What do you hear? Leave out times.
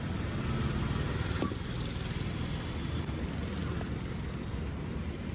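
Roadside traffic noise: a steady rumble of passing vehicles.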